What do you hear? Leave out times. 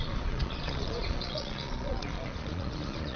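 Small birds chirping and singing: many short, quick overlapping calls over a steady outdoor background.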